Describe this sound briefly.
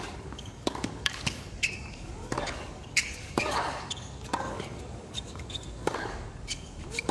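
Tennis rally on a hard court: repeated sharp pops of rackets striking the ball and the ball bouncing on the court. A player gives short grunts on some of the strokes.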